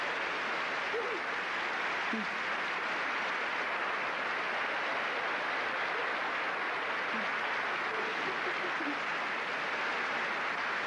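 Large theatre audience applauding steadily, with laughter mixed in, after a comedian's punchline.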